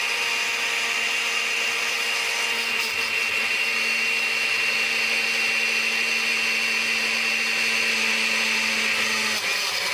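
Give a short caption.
Oster countertop blender motor running with a steady whine.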